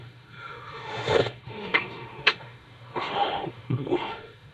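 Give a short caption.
Person slurping tea from a glass mug.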